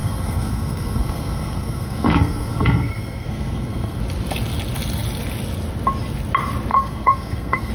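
A wooden spoon knocking and scraping against a stainless steel pan and bowl while hot caramel is poured out: two soft thuds about two and a half seconds in, then from about two-thirds of the way through a quick run of about eight sharp taps, each with a brief metallic ring.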